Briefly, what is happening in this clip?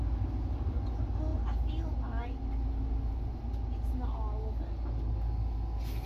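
Leyland Leopard bus's underfloor diesel engine running with a steady low rumble, heard from inside the passenger saloon, with passengers chattering over it.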